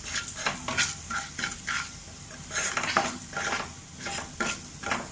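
Black plastic spatula stirring and scraping chili powder and turmeric around hot oil in a nonstick kadhai: irregular scraping strokes, about one or two a second, over a faint sizzle of the spices frying on a low flame.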